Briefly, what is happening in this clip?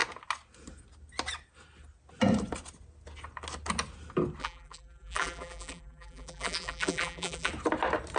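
Scattered light clicks, taps and rattles of hard plastic and metal as ignition coils are seated over the spark plugs and their small retaining screws are lined up and started by hand.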